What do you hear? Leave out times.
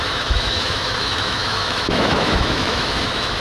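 RGS Oztastic firework fountain spraying sparks with a steady hiss.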